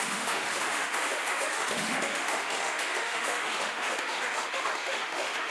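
Audience applauding, a dense and steady round of clapping.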